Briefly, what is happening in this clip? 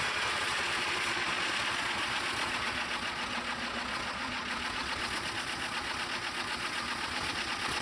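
Vladimirets T-25 tractor's two-cylinder air-cooled diesel engine running under load as it pulls a plough and harrow through the soil.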